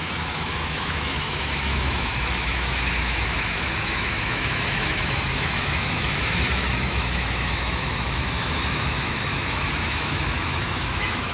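Steady rain and car traffic on wet roads: an even hiss over a low rumble.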